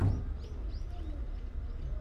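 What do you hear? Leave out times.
Inside a Tobu 6050-series electric train standing at the platform: a low steady hum from the car, with small birds chirping outside in quick falling notes.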